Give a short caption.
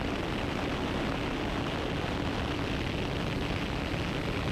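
Steady drone of a MyTwinDream FPV plane's electric motors and propellers heard from on board, one unchanging hum.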